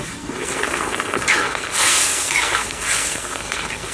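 A domed metal lid lifted off a wok with a clink, then the wok's contents sizzling and hissing with steam, loudest about two seconds in, while a metal spatula scrapes and stirs.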